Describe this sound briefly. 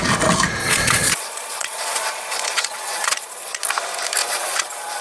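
Clattering metal-on-metal handling as a wrench grips and twists the metal cap off a tin can.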